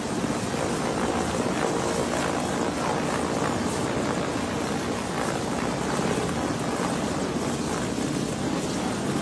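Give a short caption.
Large military transport helicopter hovering low overhead, its rotor and turbine noise loud and steady.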